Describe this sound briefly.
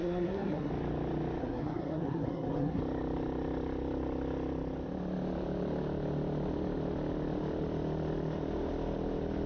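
Motorcycle engine running while riding, its note drifting up and down with the throttle.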